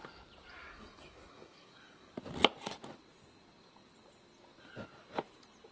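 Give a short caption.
Kitchen knife cutting the stems off eggplants on a wooden cutting board.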